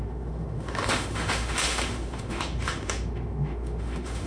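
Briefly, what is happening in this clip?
Plastic pouch crinkling and rustling as it is handled and opened.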